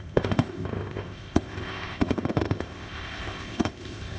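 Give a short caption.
Aerial fireworks going off in quick succession: sharp bangs at irregular intervals, some in rapid clusters, with stretches of crackling from glittering shells.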